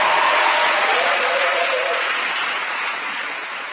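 Studio audience applauding at the end of a comedy routine, the applause dying away toward the end.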